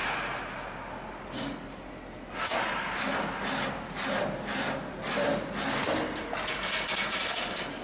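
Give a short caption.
CNC channel letter bending machine working a stainless steel strip.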